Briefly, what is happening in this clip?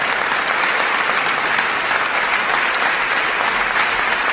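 Audience applause in a concert hall.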